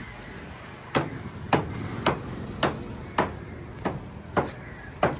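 A large knife chopping through fish on a wooden chopping block: sharp, evenly paced strikes, about two a second, starting about a second in.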